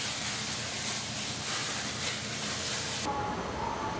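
Burger patties and onions sizzling on a flat-top griddle in a flare of flame, a loud, dense hiss. It cuts off suddenly about three seconds in, giving way to quieter street sound.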